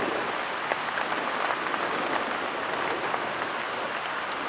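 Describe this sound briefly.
Steady rain falling, heard from inside a tent.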